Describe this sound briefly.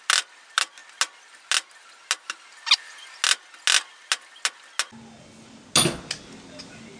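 Small hammer tapping a bearing ring down into its housing on an antique drill press.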